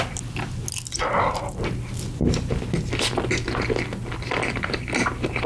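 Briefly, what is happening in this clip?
Close-miked chewing of chocolate layer cake: many short, irregular wet smacks and clicks of the mouth.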